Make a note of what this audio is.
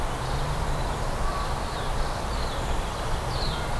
Soundscapes > Urban
Recorded 15:06 24/12/25 In this ambience are mainly tuis and chaffinches, but also greenfinches, silvereyes, fantails etc. There’s some distant traffic and a playground where some drum sound comes from throughout the recording. Also two dog walkers, and a bit of wind in the middle. Zoom H5 recorder, track length cut otherwise unedited.